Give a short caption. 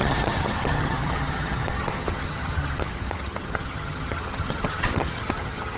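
Steady rain falling on a wet road and pavement.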